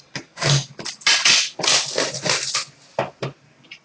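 Plastic shrink wrap on a sealed card box crinkling and tearing as it is cut and pulled off: a quick run of crackles lasting about three seconds.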